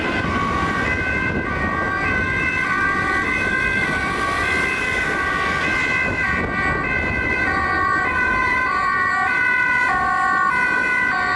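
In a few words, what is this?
ambulance siren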